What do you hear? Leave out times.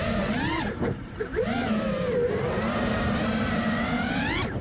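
Nazgul Evoque 5 FPV quadcopter's brushless motors and propellers whining, the pitch climbing sharply and dropping away several times as the throttle is punched and cut, over a rush of air noise.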